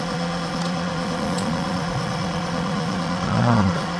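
Steady hum of a running Macintosh SE, mostly its cooling fan, which the owner believes is abnormally loud. There are two faint mouse clicks in the first two seconds and a short murmured voice about three and a half seconds in.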